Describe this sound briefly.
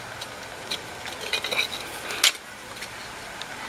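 Metal clicks and clinks of groove-lock pliers gripping and working the parking-brake lever off a steel rear drum brake shoe.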